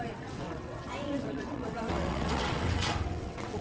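Market stall ambience: women's voices talking, then a low rumble with a short, sharp hiss about three seconds in.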